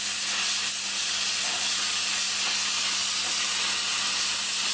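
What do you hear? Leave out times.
GEP-2 hot-air plastic welding gun blowing a steady hiss of hot air as it welds a polyethylene filler strip into a barrel seam. A steady low hum runs underneath.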